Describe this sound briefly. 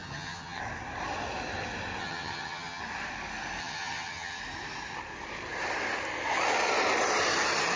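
Three electric 1/8-scale RC buggies (Arrma Typhon 6S) racing on a dirt track.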